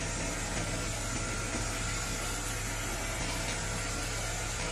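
Continuous fiber laser cleaner ablating rust and grime off a cast-iron engine block: a steady hissing noise over a low machine hum.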